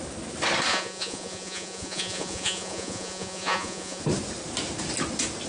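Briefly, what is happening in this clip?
Irregular cracks and clicks of king crab shell being broken open and picked apart by hand.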